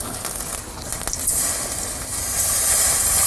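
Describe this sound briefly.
Cutting torch running with a steady hiss as it burns through a seized shock absorber nut at its upper mount.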